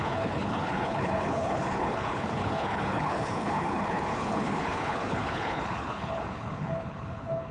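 Seibu Ikebukuro Line electric commuter train passing at a level crossing: loud, steady wheel-on-rail noise that dies away over the last couple of seconds as the last car clears. Under it the crossing's alarm bell keeps ringing about twice a second, standing out alone near the end.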